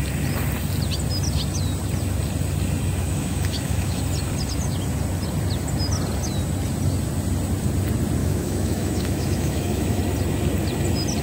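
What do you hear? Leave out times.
A cat eating wet food from a metal tray: faint, irregular wet clicks of chewing and licking over a steady background hum.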